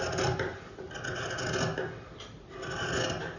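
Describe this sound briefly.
Large tailoring shears cutting through cloth on a table.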